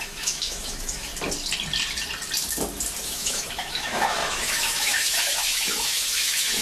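Shower water spraying onto a glass wall and tiles: uneven splashing with a few sharp knocks at first, then from about halfway a steady hiss as the overhead shower runs.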